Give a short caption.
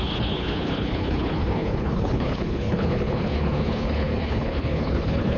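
Go-kart engine running at race pace, its pitch climbing and falling again and again as the kart accelerates out of corners and slows into them, over a steady rush of noise.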